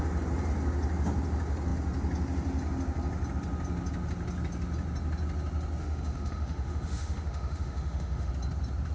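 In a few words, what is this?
diesel locomotive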